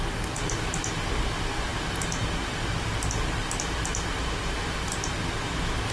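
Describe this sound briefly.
Computer mouse clicks, scroll-wheel ticks and occasional keyboard key presses, scattered and irregular, over a steady low background hum.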